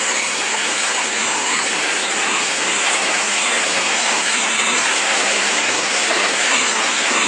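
Steady rush of water from a shallow stream running over rocks.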